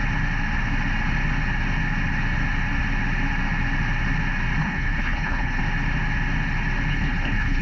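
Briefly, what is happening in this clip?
Dirt late model race car's V8 engine idling steadily, heard from inside the cockpit.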